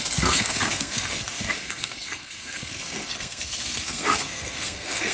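A dog moving fast through tall brush: irregular footfalls and rustling of vegetation, fairly faint.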